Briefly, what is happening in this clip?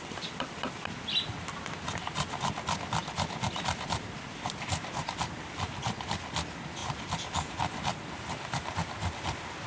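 A few sharp cleaver chops on a wooden cutting board.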